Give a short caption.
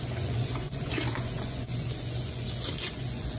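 Sharp metallic clinks and knocks over a steady low mechanical hum, workshop noise from a car's engine oil change.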